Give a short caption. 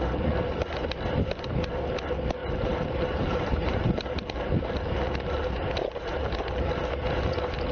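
Road racing bicycles at speed in a bunch sprint.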